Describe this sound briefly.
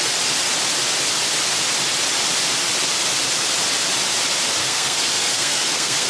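Waterfall pouring steadily into a rock pool: an even, unbroken rush of water.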